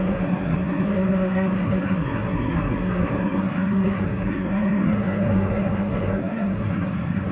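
Motorcycle engine running at a steady cruising speed, its pitch held constant, under a haze of wind and road noise.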